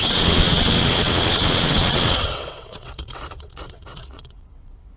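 Handling noise on the U818A quadcopter's onboard camera microphone: a sudden, loud, clipped rush lasting about two seconds as the drone is grabbed, then fading into a string of scrapes and clicks as it is lifted and carried.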